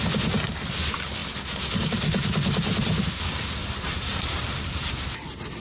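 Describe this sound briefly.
Hands rubbing straw back and forth over a 1/8-inch hardware-cloth screen, a dense scratchy rustle of straw dragging on wire mesh.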